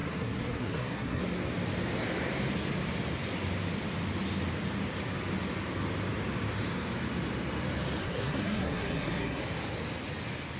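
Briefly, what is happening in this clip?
Steady rumble of city street traffic, with vehicles passing continuously.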